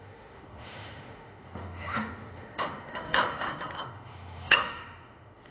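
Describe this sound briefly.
A 10-pound weight plate being loaded onto the sleeve of a Smith machine barbell.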